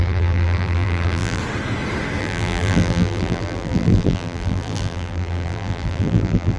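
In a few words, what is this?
ambient noise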